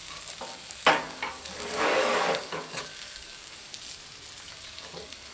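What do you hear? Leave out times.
Potatoes frying in melted butter on a Blackstone flat-top griddle: a steady sizzle.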